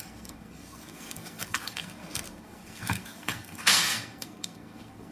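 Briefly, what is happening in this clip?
Plastic card scraping and clicking as it is worked along the edge of a Samsung Galaxy A70's glued back cover, cutting the adhesive to free the cover. Irregular small clicks and scrapes.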